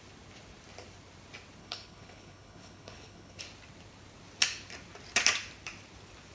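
Scattered sharp plastic clicks and snaps from the back plate and strap fittings of a Koho goalie mask as they are handled and fastened, with the loudest clicks bunched together near the end.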